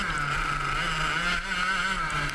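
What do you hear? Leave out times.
Go-kart engine running as the kart drives on an ice track, heard from on board.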